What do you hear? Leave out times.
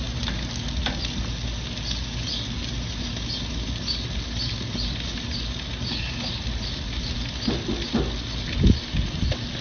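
Meat sizzling on a hot grill, a steady hiss, with dull knocks from the tongs handling it.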